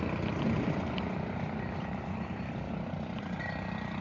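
Small two-stroke engine of a gas-powered pole saw running steadily at idle, with no revving or cutting.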